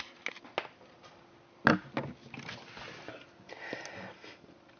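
Handling noise: a few light clicks, then a single sharp knock about two seconds in, followed by a couple of seconds of rustling as the camera and the sealed hockey card box are handled.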